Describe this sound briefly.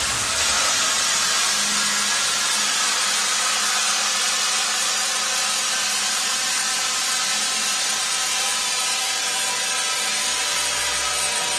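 Steady hiss of compressed air rushing through a coiled air hose into an exercise ball as it inflates, supplied by a homemade air compressor built from an old refrigerator compressor. A single sharp click comes late on.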